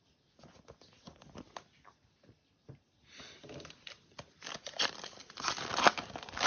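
Foil wrapper of a 2021 Mosaic baseball card pack being torn open by hand, crackling and crinkling, loudest near the end. Before it come faint taps and rustles of cards and the pack being handled.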